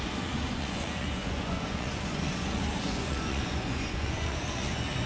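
Steady low rumbling background noise of a shop interior, with no distinct event standing out.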